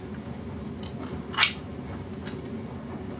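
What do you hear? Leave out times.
Handling of peach tins and a glass measuring jug on a kitchen counter: a few light clicks.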